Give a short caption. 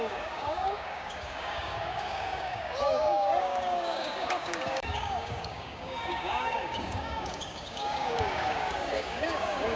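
Basketball game play heard from the stands: sneakers squeaking in short chirps on the hardwood court and the ball bouncing, over a steady murmur of crowd voices in a large arena.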